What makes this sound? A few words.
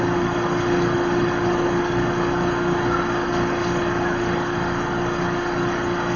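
machine hum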